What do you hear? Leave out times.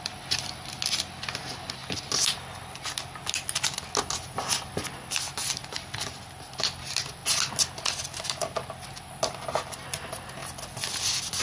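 Origami paper being folded by hand and its creases pressed flat with the fingers.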